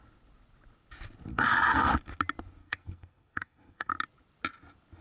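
Water splashing and slapping close to the microphone as a raft floats through choppy river water. There is one loud splash about one and a half seconds in, then a string of short, sharp slaps.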